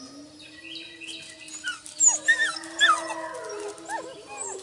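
Wolf pups howling together: one long low howl held steady, with several higher, short wavering howls and yips from the other pups in the second half. The sound cuts off suddenly near the end.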